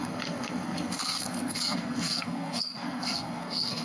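Irregular rubbing and scraping handling noises as multimeter test leads and probes are moved about on a wooden tabletop.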